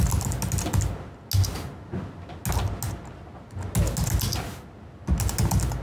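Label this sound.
keyboard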